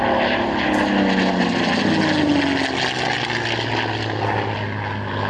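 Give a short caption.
P-51 Mustang's V-12 piston engine and propeller in a fly-past.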